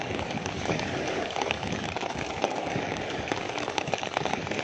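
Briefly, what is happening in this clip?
Rain falling on a clear plastic sheet close to the microphone, a steady hiss full of separate drop ticks, over the wash of small sea waves breaking on a pebble beach.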